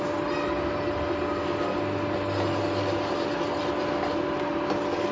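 Steady electric hum and fan noise from a portable induction cooktop running under a pan of curry, with a few faint spoon clicks against the pan near the end as the curry is stirred.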